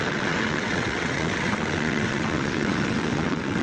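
Hyundai Shehzore pickup's engine running steadily as it slowly moves off, towing a horse carriage over muddy ground.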